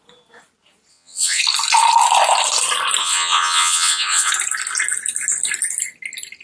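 Water poured from a plastic bottle into a glass tumbler, starting about a second in; the splashing rises steadily in pitch as the glass fills and stops about five seconds later, followed by a brief knock near the end.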